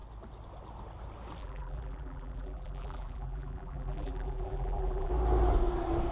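An engine with a steady hum, growing steadily louder and peaking near the end, over a low rumble.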